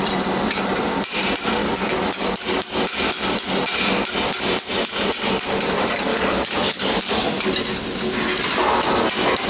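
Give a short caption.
Hand hammer striking a red-hot steel gauntlet plate on an anvil stake, a quick, steady run of metal-on-metal blows as the overlapping edge of the cuff is hammered down.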